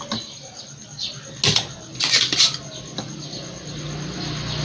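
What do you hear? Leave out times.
Scattered sharp clicks and taps from desoldering the degaussing posistor on a CRT TV's power-supply board: a desoldering pump snapping and tools knocking against the board.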